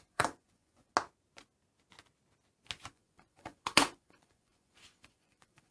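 Junior Polydron polyurethane construction pieces being pressed and snapped together by hand: a string of irregular sharp plastic clicks and clacks, the loudest about three and a half seconds in.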